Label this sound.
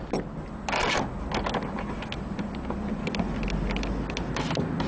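gramophone crank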